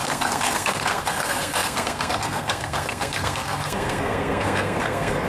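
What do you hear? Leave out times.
Small battery-powered motor of a cardboard walking robot running, with rapid clicking and rattling from its moving parts.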